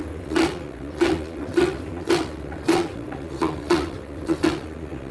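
Fingertip taps on the touchscreen panel of a CNY E960 embroidery machine while testing its touch response: about nine sharp plastic taps, roughly two a second.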